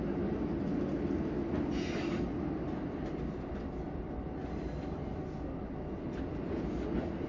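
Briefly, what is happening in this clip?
JR Hokkaido KiHa 54 diesel railcar running along the line, heard from inside its cab: a steady low rumble of engine and wheels on rail.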